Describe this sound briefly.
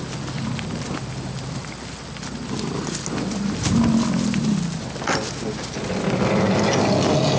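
Gaur calling.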